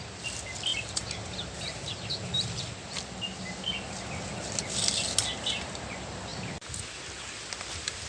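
Birds chirping over a steady low rumble, with a few sharp clicks scattered through; the rumble drops away suddenly about seven seconds in.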